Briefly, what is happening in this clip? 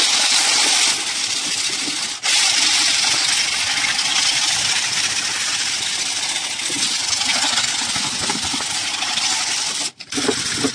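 Electric drill spinning a wire cup brush against a rusty corrugated sheet-metal heater reflector, a steady harsh scrubbing whirr as the rust is stripped off.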